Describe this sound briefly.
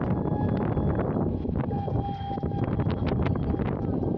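An open-sided shuttle cart driving along, with wind rumbling over the microphone and a thin high whine from the cart that fades in and out several times. Scattered short knocks and bumps come through over the rumble.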